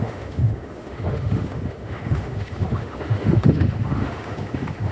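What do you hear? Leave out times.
Water sloshing and splashing around legs wading through thigh-deep water, in uneven surges with each stride, over a steady low rumble of wind on the microphone.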